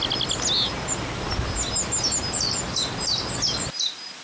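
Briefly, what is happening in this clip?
Several small songbirds singing with quick high chirps and trills over a steady outdoor background hiss.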